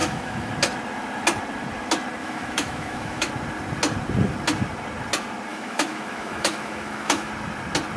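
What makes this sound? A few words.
crossing bell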